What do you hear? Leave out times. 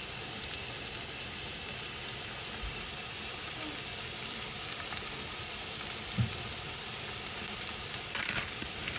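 Sliced onions and celery sizzling steadily as they sauté in a frying pan, with a few sharp taps now and then.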